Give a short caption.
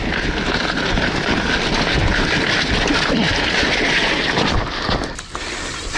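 Mountain bike ridden along a wet dirt singletrack, heard from a camera on the rider: a steady rush of tyre and wind noise with frequent clicks and rattles from the bike.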